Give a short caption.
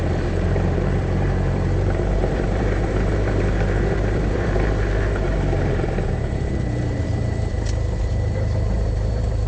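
Cessna Skyhawk's piston engine and propeller running at low power, heard from inside the cockpit as a steady rumble.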